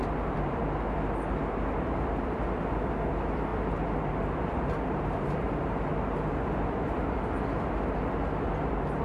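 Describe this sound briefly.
Airbus A320 cabin noise in cruise flight, heard at a window seat beside the engine: a steady, even rushing with a low hum beneath it.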